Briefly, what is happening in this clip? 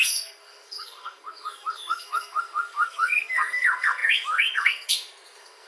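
White-rumped shama (Sumatran murai batu) singing: loud phrases of rapid repeated notes and fast trills mixed with sharp high notes, broken by short pauses.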